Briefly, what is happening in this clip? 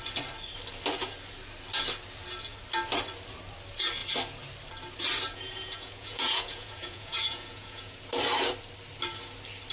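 A metal spoon scraping and clinking against a large aluminium pot as fried besan boondi is stirred through sugar syrup.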